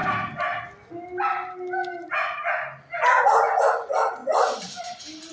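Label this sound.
dog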